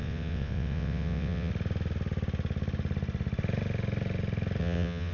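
CCM Spitfire Six's 600cc single-cylinder engine running at low speed while filtering through traffic, with a steady, rapid thump of firing pulses.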